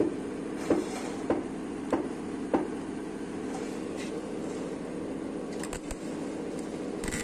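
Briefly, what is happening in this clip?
A steady electrical hum with a run of sharp taps.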